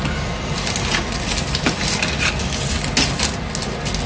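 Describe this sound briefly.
Small plastic parts bag crinkling and rustling as it is handled, in scattered short crackles and light clicks.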